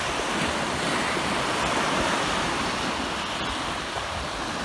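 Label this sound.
ocean waves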